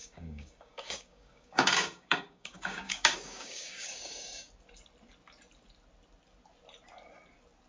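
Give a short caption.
Chopsticks clicking and knocking against ceramic bowls as a bowl of ramen is stirred, with broth sloshing and dripping when noodles and seaweed are lifted out.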